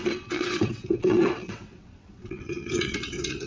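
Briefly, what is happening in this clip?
Kitchen handling sounds.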